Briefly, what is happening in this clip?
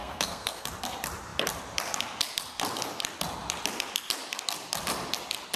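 Two tap dancers' metal-plated tap shoes striking a wooden stage floor: a dense, fast run of sharp taps, some struck harder than others.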